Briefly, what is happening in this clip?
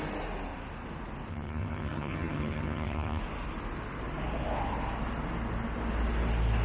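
Road traffic passing: a double-decker bus and cars go by one after another, with a low rumble and tyre noise.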